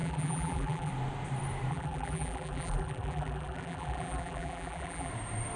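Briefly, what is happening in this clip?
Hyderabad Metro train running along its elevated track, heard from inside the carriage: a steady low rumble and hum of wheels and traction motors.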